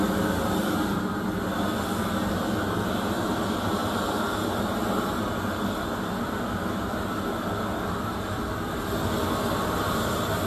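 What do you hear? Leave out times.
Propane wand torch burning with a steady roar as its flame is swept over plywood to char the grain.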